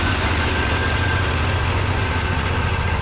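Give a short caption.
Wood-Mizer LT40 Wide sawmill's engine running steadily between cuts as the sawhead travels back along the track.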